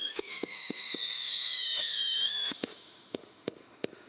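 Hell Breaks Loose consumer firework: several shrill whistles sounding together, slowly falling in pitch, over a string of sharp pops. The whistles cut off suddenly about two and a half seconds in, leaving a few scattered pops.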